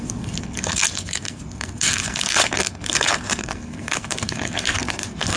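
Wrapper of a 2018 Bowman baseball card pack being torn open and crinkled by hand, in irregular crackling bursts, loudest in the middle and again near the end.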